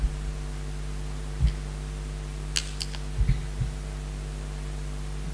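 Steady electrical mains hum through the altar microphone's audio chain. A few soft low bumps and two light clicks come from altar vessels being handled near the microphone, the clicks a little past the middle.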